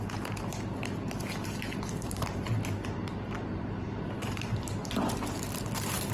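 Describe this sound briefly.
Clear plastic packaging bags crinkling and rustling as small water-cooling parts are unwrapped by hand, with scattered sharp crackles and clicks.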